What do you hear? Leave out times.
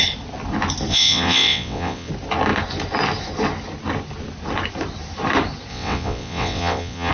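Chewing and crunching of a clay-chalk block: a steady run of small crisp crunches, with a few louder sharp bites. There are also light knocks of fingers picking pieces from a glass bowl.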